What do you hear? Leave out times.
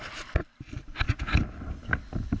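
Sea water splashing and sloshing against a handheld waterproof action camera at the surface, with irregular knocks and thumps as it dips in and out of the water.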